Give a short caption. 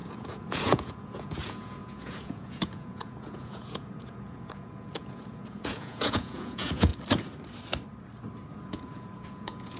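A shipping package being opened by hand.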